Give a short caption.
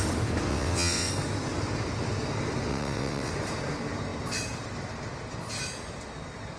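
Canadian Pacific double-stack intermodal container cars rolling past with a steady rumble, broken by several short, high-pitched wheel squeals.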